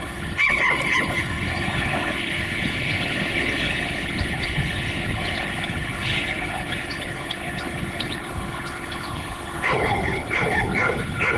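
Short pitched animal calls: a quick cluster of them about half a second in and another run of short calls near the end, over a faint steady hum.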